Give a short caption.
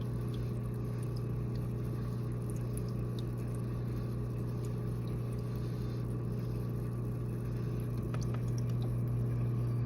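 Steady low electrical hum of running aquarium equipment, with faint scattered ticks over it.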